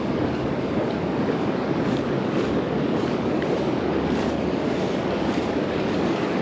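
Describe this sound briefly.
Ocean surf washing up the beach: a steady rush of shallow water running and foaming over sand.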